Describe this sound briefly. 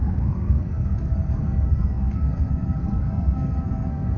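Cabin noise of an Airbus A350-900 in its climb: a steady low rumble from its Rolls-Royce Trent XWB engines and the airflow.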